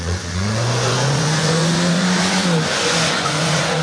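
Off-road pickup truck's engine revving under load as it climbs a muddy slope: the pitch climbs for about two seconds, falls off just under three seconds in, then picks up again.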